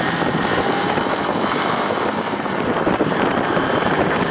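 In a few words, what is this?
motorcycle engine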